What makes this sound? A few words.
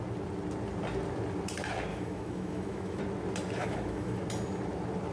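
spatula stirring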